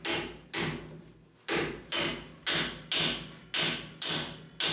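Hammer striking a large socket to drive a new pinion seal into the rear differential housing, about two blows a second with a short pause after the second blow. Each blow gives a sharp metallic strike that rings briefly.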